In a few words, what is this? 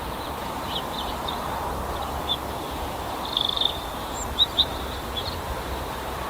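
songbird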